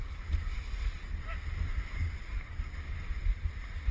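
Wooden krňačka horn sledge sliding downhill on packed snow, its runners hissing steadily, under a gusty low rumble of wind on the microphone.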